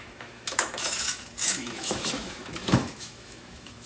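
Small clicks and clinks of a metal tablespoon and a squeezed plastic lemon juice bottle as juice is poured into the spoon, with one sharper click about three seconds in.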